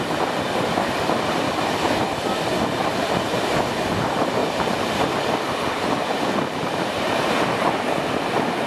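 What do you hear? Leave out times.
Steam-hauled passenger train running at speed, heard from an open coach window.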